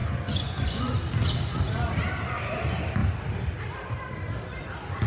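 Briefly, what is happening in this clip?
Pickup basketball in a large gym: a basketball bouncing on the hardwood floor in repeated sharp knocks, short high sneaker squeaks, and indistinct players' voices, all echoing in the hall.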